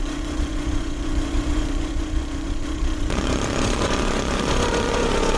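A motor vehicle's engine running on the move under a steady, noisy rumble of wind on the microphone. The steady engine drone changes abruptly about three seconds in.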